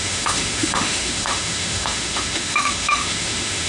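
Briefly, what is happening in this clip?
Chopped onion sizzling in hot oil with rendered guanciale in a nonstick frying pan.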